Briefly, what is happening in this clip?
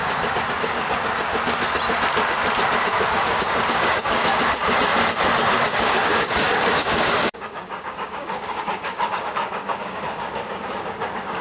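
Steam-hauled passenger train passing.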